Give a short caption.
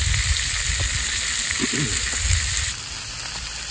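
Lamb chops and chopped vegetables sizzling in a frying pan over a rocket stove.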